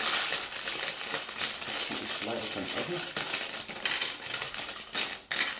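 Sealed plastic bags of LEGO pieces being handled and piled up: the plastic film crinkling while the bricks inside clink and rattle together.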